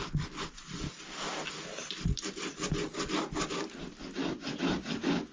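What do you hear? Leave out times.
Cloth rustling and rubbing in irregular scratchy strokes as fabric is handled and pulled between two pairs of hands, with a few soft thumps.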